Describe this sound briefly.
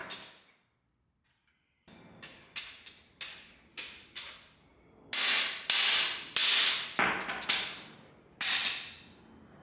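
Hammer blows on a camshaft bearing installation tool, driving a new cam bearing into an LS V8 engine block's cam bore.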